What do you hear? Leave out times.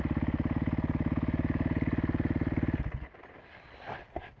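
Kawasaki KX450F's single-cylinder four-stroke engine winding down off the throttle.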